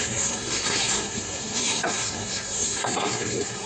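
Small plastic toy car's wheels rolling and scraping over rough concrete: a faint gritty rustle with a few small clicks about two and three seconds in.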